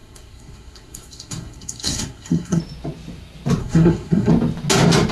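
Hands working inside an open mini fridge: a string of light plastic clicks and knocks, with a louder knock about four and a half seconds in.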